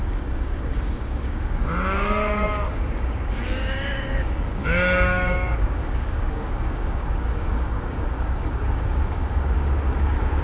V Drago, Maribor, Slovenia - barking versus bleating
grazing, barking, bleating, coughing, croaking